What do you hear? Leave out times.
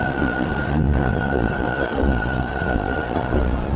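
TTC subway train rolling slowly along the yard tracks, a steady rumble of wheels on rail.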